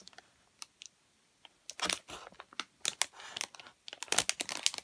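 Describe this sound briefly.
Clear plastic bags around plastic model-kit sprues crinkling as they are handled, in short crackly bursts with pauses between them.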